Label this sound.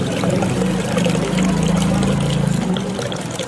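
waterfall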